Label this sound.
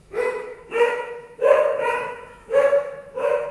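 dog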